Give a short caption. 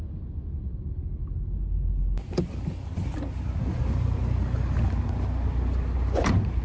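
Car interior noise from riding as a passenger: a steady low road rumble.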